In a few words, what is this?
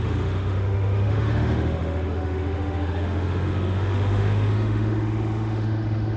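tractor engine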